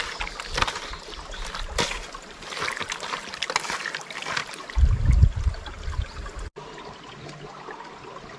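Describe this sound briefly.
Shallow river water trickling and splashing.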